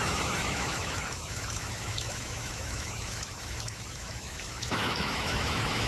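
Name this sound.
rain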